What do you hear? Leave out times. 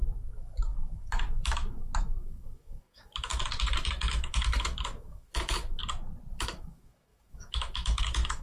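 Typing on a computer keyboard: scattered key clicks.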